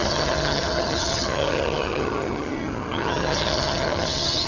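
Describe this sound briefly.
Small handheld electric paint sprayer's motor whining at high speed.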